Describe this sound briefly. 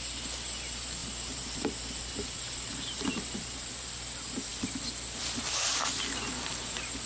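Steady high-pitched insect chorus with a fine, even pulsing, joined by a few short knocks and rustles.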